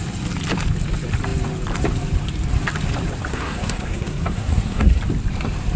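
Wind buffeting the microphone in an irregular low rumble, over light rustling and short knocks of a wet gill net being hauled by hand over the side of a boat.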